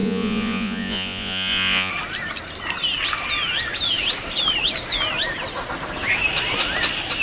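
Birds calling in a natural soundscape: a run of short, high, down-slurred chirps repeating about once a second through the middle, with lower rising notes and brief trills around them.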